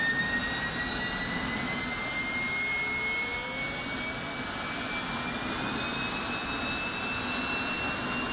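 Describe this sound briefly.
General Electric F110-GE-100 turbofan jet engine running on a test stand: a steady rushing roar with a high whine that holds its pitch.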